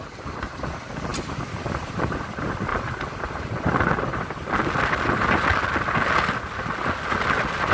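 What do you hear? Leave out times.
Road and wind noise of a car driving.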